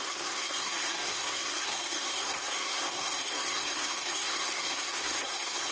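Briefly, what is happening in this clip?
Benchtop table saw running at speed with a steady motor whine.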